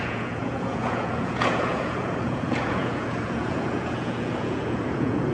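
Ice hockey rink sounds: a steady low hum of the arena with skate blades scraping the ice and a few sharp clacks of sticks and puck, the loudest about one and a half and two and a half seconds in.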